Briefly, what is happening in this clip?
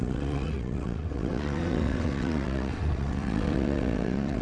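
ATV engine running under the rider's throttle, its pitch rising and falling again and again as it speeds up and eases off along a rough dirt trail, with a steady rush of wind and tyre noise.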